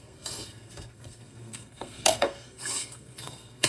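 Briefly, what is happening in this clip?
Metal spoon and dishes clinking and tapping: scattered light clicks.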